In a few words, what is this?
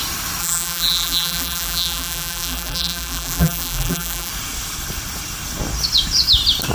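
bird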